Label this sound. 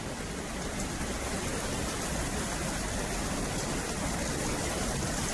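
rain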